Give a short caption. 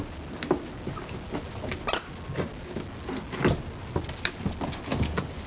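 Miniature dachshund puppies playing rough over a sock toy: their claws and paws clicking and pattering on a hardwood floor, with bursts of short high squeaks now and then.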